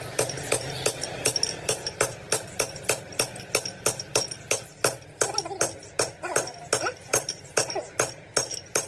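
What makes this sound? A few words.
hammer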